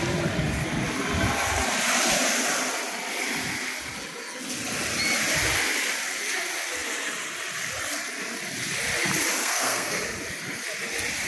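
Small lake waves washing onto a sandy beach, the hiss of the surf swelling and fading every few seconds.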